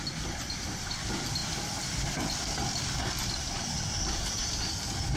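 1916 Hudswell Clarke saddle tank steam locomotive "Illingworth" running slowly past at close range, steam hissing and scattered wheel clicks on the rails. It grows louder as it draws level near the end.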